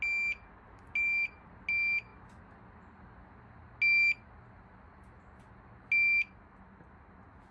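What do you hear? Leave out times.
TOPTES CT-580 handheld carbon monoxide meter sounding its alarm in short, high beeps.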